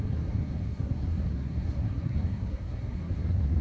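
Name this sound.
thunder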